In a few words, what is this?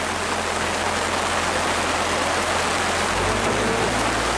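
rain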